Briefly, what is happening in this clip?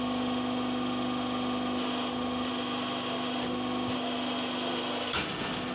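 Hydraulic press running with a steady hum and whine from its pump and motor.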